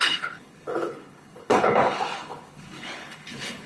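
Glass clinks and knocks as a glass vase is taken out of a kitchen wall cabinet and the cabinet door is shut: a few separate knocks, the loudest just under two seconds in.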